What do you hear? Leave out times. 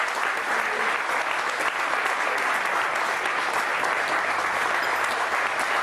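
An audience applauding steadily.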